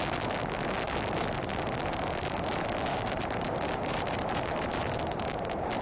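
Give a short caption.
Honda Deauville NT650V motorcycle under way, its V-twin engine running under a loud, steady rush of riding noise with crackling buffets on the microphone.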